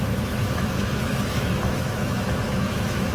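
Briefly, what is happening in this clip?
Stir-fry sizzling in a wok as century eggs and Thai basil in three-cup sauce are tossed with a wooden spatula.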